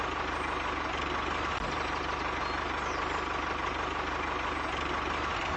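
Tractor engine running steadily at an even pace.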